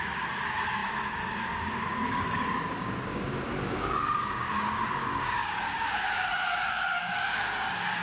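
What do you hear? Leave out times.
Ford Mustangs' tyres squealing in long, wavering screeches that fall and rise in pitch as the cars slide around a tight track, with their engines running underneath. The squeals come in several long stretches.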